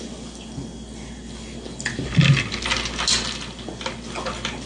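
Eating sounds: chewing and wet mouth noises with a few light clicks, starting about two seconds in after a quiet stretch.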